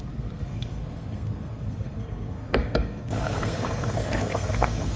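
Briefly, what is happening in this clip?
A pot of porridge with greens boiling on the stove, bubbling steadily, with a few light clicks.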